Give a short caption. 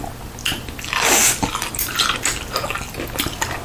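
Eating sounds from a shrimp boil: shrimp pulled apart by hand and corn on the cob bitten and chewed, heard as scattered wet clicks and short crunches with quiet gaps between.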